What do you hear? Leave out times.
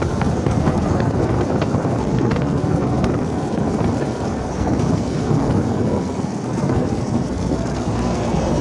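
Street go-kart's small engine running steadily under way, heard from the kart, with wind buffeting the microphone and road noise.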